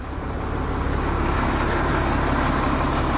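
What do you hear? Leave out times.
International DT466E inline-six turbo diesel idling steadily.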